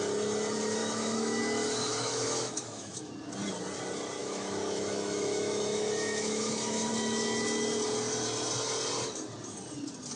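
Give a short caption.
GM Detroit Diesel 6V53 two-stroke V6 diesel pulling the Dodge 700 truck, heard from inside the cab. Its pitch climbs steadily.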